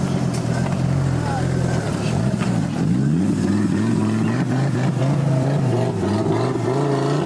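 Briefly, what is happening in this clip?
Engine of a Suzuki SJ-based off-road trial special revving up and down again and again as it crawls over obstacles, its pitch rising and falling in long sweeps.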